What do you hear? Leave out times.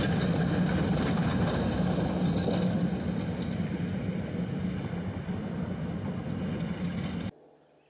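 A heavy logging truck's diesel engine and tyres on a gravel road as it passes close and pulls away, the noise fading steadily.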